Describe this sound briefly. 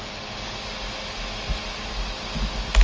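Typing on a computer keyboard in short runs of keystrokes, with a few louder single key hits.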